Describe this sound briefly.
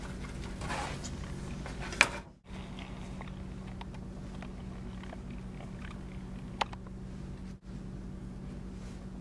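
A steady low hum, with a few isolated sharp taps of a chef's knife and food being handled on a wooden cutting board.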